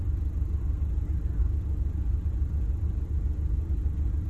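A bus's engine idling with a steady low rumble, heard from inside the passenger cabin while the bus stands still.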